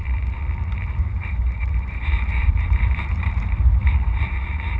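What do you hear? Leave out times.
Airflow buffeting a GoPro mounted on a radio-controlled sailplane in flight: a steady low wind rumble on the microphone that swells and eases as the plane flies.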